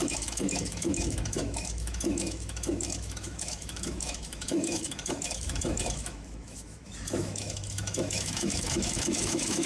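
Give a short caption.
CowBoy CB4500 heavy-duty cylinder-arm leather sewing machine, driven by a servomotor, stitching thick leather. It starts with slow, separate stitch knocks.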